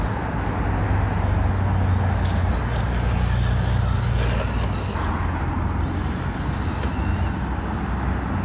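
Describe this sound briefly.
1/10 radio-controlled car on a Tamiya MB-01 chassis driving on a road. Its electric motor whines and wavers up and down in pitch as it speeds up and slows, over a steady outdoor rumble.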